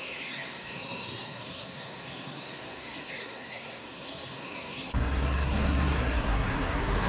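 Birds chirping over a quiet outdoor background. About four and a half seconds in, a sudden switch to louder street noise with a low rumble that swells toward the end: a motor vehicle drawing close.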